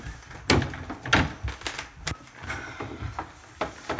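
Wooden apartment door being shut and its rim lock worked: a series of sharp clicks and knocks, the loudest near the end.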